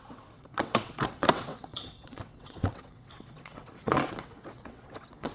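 Irregular light knocks and plastic clatter as a KTM dirt bike's plastic fuel tank, with its radiator shrouds attached, is lifted off the frame, the plastic bumping and rubbing against the bike.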